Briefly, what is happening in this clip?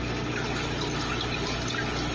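Aquarium filter running: water trickling and dripping back into the tank in many small, irregular drips over a steady low hum from the pump.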